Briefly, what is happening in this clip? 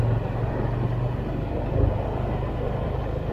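Vehicle riding through city traffic: a steady low engine rumble with road noise, swelling briefly a few times.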